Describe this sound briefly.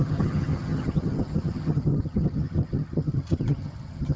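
Wind buffeting the microphone in irregular low gusts, over a steady, high chirring of insects in the fields.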